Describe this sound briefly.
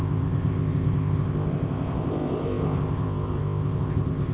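Kawasaki ZX-6R's inline-four engine running at a steady pitch.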